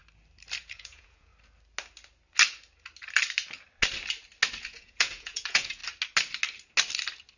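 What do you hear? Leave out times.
Plastic model airplanes cracking, snapping and crunching under espadrille wedge heels: many sharp cracks in irregular clusters.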